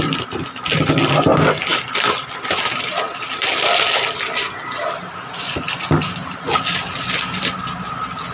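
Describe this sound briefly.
Plastic packaging crinkling and rustling as parcels are unwrapped by hand, with irregular clicks and knocks of items being handled and set down on a table.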